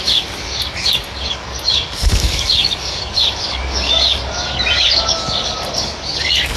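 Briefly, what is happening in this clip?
Aviary birds chirping busily: many short, high chirps throughout.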